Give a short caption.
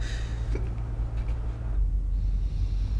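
Low steady hum.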